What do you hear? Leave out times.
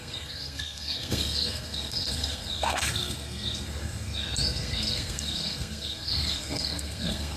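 Small birds chirping.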